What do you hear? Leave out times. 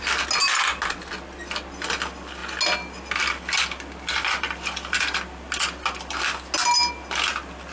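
Ice cubes dropped into glass tumblers, a string of sharp, irregular clinks, some leaving the glass ringing briefly.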